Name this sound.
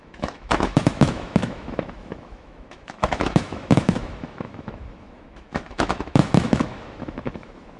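fireworks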